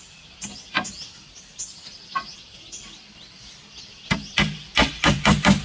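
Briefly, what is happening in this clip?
Claw hammer driving nails into wooden floor slats, in six runs of quick blows, several strikes each, with short pauses between the runs.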